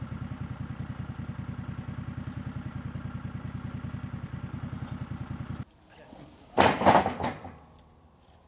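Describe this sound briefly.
Lucas Mill portable sawmill's petrol engine running with its circular blade cutting through a log.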